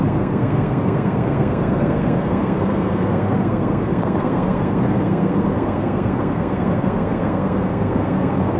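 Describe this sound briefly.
Steady low hum and hiss of room background noise, with no distinct events.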